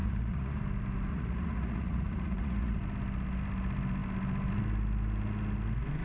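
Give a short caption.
Racing powerboat's engine running hard at speed.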